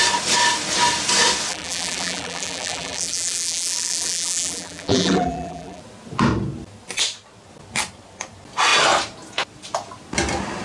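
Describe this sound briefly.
Home-kitchen cooking sounds: water splashing, pots, pans and utensils knocking and clinking, and food being stirred in a pan.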